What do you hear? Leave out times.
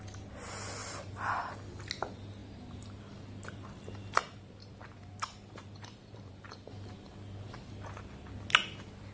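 Close-miked chewing of a steamed momo dumpling: soft, wet mouth clicks and smacks scattered through.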